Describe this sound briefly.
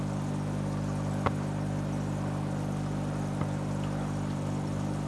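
Aquarium filter running: a steady electric hum with a faint wash of moving water. A few sharp clicks come through it.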